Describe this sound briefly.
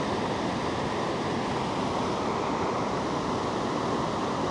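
Steelhead Falls, a wide waterfall on the Deschutes River, giving a steady rush of white water pouring over rock ledges into a churning pool.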